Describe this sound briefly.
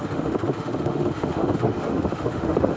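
A motorcycle running along an unpaved dirt road, with wind rushing over the microphone and scattered knocks from bumps.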